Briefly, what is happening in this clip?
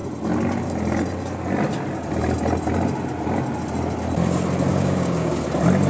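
M35A2 6x6 army truck's engine running close by as the truck crawls slowly over rocks, its pitch rising and falling with the throttle.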